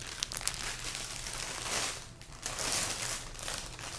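Soft, irregular rustling and crinkling of paper and plastic as a diamond-painting canvas and its bags of drills are handled, a little louder about two and three seconds in.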